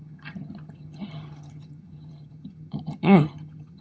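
A person chewing a soft mouthful of stuffed baked sweet potato close to the microphone: faint, scattered wet mouth clicks. Near the end comes a hummed "Mmm" of enjoyment, the loudest sound here.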